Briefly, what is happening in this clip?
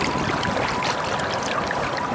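Water rushing and trickling along the hull of a small sailboat, a Beneteau First 20, under way, with scattered small clicks and knocks. A faint steady high tone runs underneath.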